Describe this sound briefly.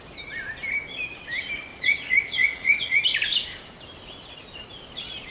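Several birds chirping and singing over a faint hiss.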